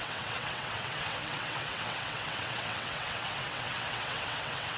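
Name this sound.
ambient noise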